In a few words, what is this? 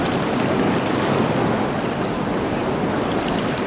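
ambient noise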